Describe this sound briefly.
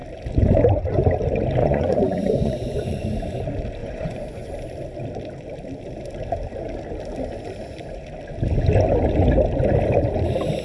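Underwater sound of scuba divers breathing through their regulators.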